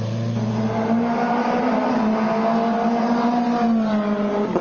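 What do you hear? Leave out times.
Formula Renault 2.0 single-seater's 2.0-litre four-cylinder engine running.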